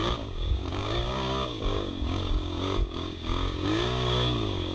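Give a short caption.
Single-cylinder trail motorcycle engine revving hard in repeated rising and falling sweeps.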